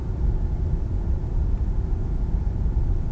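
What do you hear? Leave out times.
A steady low rumble with no clear pitch or rhythm, holding at an even level.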